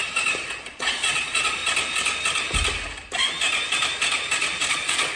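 2021 Yamaha YZ450F single-cylinder four-stroke engine being cranked on its electric starter in three tries: a short one, then two of about two seconds each. Each is a fast, even churning that stops sharply without the engine ever firing. It turns over too easily because the engine has no compression, with the crankshaft and connecting rod snapped.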